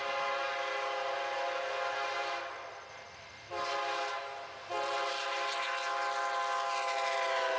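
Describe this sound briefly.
Amtrak locomotive's air horn sounding a series of long blasts and one short one as the train approaches a road crossing, growing louder. The last long blast drops in pitch as the locomotive passes.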